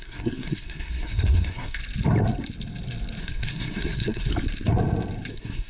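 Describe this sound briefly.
Sea water sloshing and gurgling around a spearfisher's camera, with irregular low thuds and short knocks.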